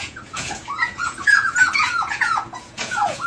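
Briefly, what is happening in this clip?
Cockapoo puppies whining in many short, high cries that fall in pitch, coming in busy bursts with quieter stretches between as they play together.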